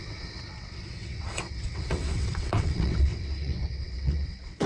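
Two sharp knocks about two seconds apart, the second the louder, over low rumbling handling noise, with a faint steady insect drone in the background.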